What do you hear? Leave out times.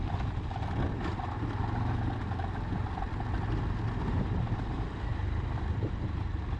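Motorcycle engine running steadily at low speed while riding over a rough gravel dirt road.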